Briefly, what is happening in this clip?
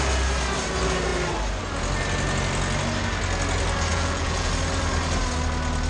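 Ursus C-360's four-cylinder diesel engine running under load, heard from inside the cab while it pulls a seedbed cultivator across the field.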